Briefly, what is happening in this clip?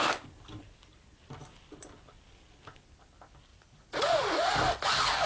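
Cordless drill running a step bit through the bottom of a plastic bucket, drilling two holes. Each hole takes a few short trigger bursts, and the motor whine rises and falls in pitch as the bit cuts.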